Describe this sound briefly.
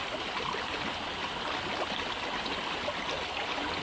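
A brook's water flowing in a steady, unbroken babble.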